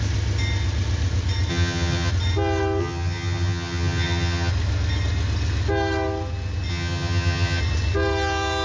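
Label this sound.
train horn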